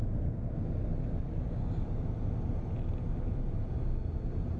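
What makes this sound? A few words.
truck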